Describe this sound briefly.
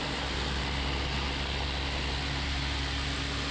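Kärcher K7 Full Control pressure washer running and spraying patio slabs: a steady motor-and-pump hum under the hiss of the water jet.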